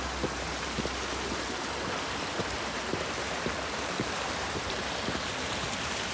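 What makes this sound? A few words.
stream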